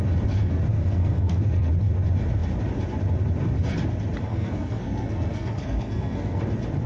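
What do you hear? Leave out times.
Blackpool tram 715 running along its track, heard from inside at the front: a steady low rumble of the motors and the wheels on the rails.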